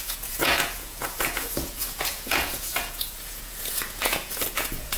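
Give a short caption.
A deck of large oracle cards being shuffled by hand, one hand to the other: a steady run of soft, rapid card flicks and slaps.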